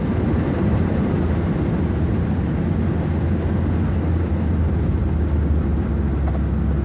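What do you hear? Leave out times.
Honda car's engine heard from inside the cabin under hard acceleration.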